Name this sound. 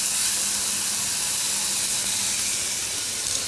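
frying food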